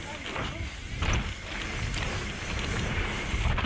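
Mountain bike tyres rumbling and knocking over a dusty dirt trail at speed, with wind buffeting the helmet-camera microphone. Near the end a short, loud call rises and falls in pitch.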